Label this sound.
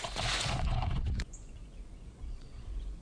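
bird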